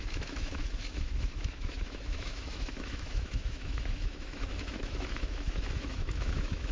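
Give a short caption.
A mountain bike descending fast over a leaf-strewn dirt trail: tyres crunching through dry leaves, the frame and drivetrain rattling over bumps, and wind buffeting the camera microphone.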